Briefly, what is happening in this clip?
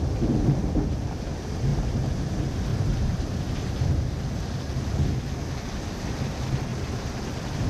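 Thunderstorm: heavy rain pouring steadily onto a concrete porch and yard.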